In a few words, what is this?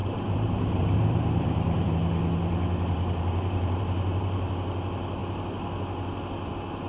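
locomotive engine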